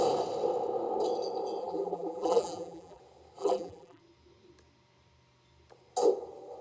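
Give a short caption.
Clark TK50E sound board in a Heng Long RC Pershing tank playing its effects through the tank's small speaker.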